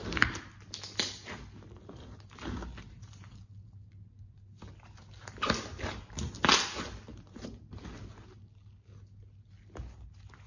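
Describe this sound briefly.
Hands squeezing and pressing a large mound of glossy slime, giving sticky squelches and clusters of crackling pops. The crackling comes in several spells with quieter pauses between.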